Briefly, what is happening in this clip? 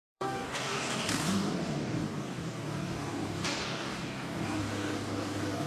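Porsche 991.2 Turbo S twin-turbo flat-six running at a steady idle through its exhaust, the note wavering slightly a few times.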